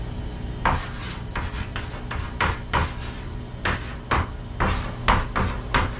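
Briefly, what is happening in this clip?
Chalk writing on a chalkboard: scratchy strokes with sharp taps as letters are formed.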